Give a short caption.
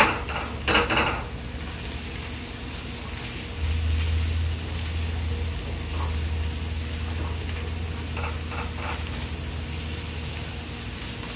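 Chopped onion, garlic and ginger sizzling in oil in a skillet, stirred with a silicone spatula.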